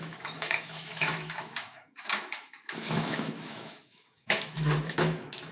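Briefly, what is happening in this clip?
Irregular clicks, knocks and rustling of close handling as a locker is unlocked with a key and its door is opened and closed, with a few brief quiet gaps.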